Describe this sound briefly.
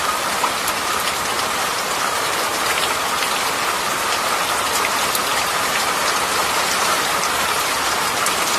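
Steady rain falling: a constant, even hiss dotted with fine ticks of drops.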